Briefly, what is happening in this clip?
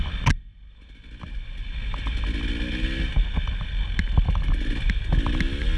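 KTM 300 XC-W two-stroke dirt bike engine revving up and down as it is ridden, with scattered knocks.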